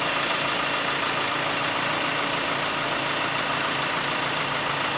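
Telehandler's diesel engine running steadily while its boom raises a load.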